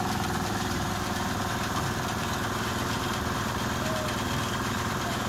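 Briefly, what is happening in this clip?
Mobile palm oil screw press running steadily under its engine while pressing loose palm fruit, a continuous mechanical drone with a fast, even engine rhythm.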